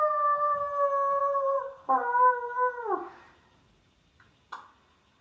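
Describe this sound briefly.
A person's voice imitating a wolf howl.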